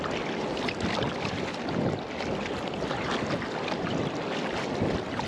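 Water splashing and rushing around a kayak as it is paddled, with wind buffeting the microphone. The sound cuts off suddenly just before the end.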